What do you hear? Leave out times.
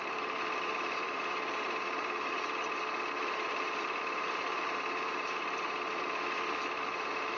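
Steady whir and clatter of a film projector running, with a constant hum that stays the same through every shot.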